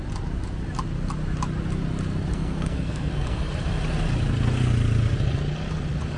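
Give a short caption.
Street traffic.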